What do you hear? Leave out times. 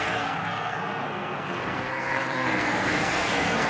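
Several super late model stock cars' V8 engines running together as the cars pass on the short oval, their pitches gliding up and down as each car goes by.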